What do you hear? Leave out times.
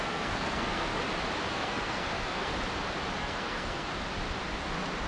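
Steady wind noise buffeting the microphone, mixed with the even wash of distant surf on a wide open beach.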